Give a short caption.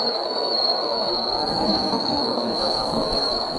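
Night ambience: insects trilling in one steady, unbroken high note over a constant rushing background.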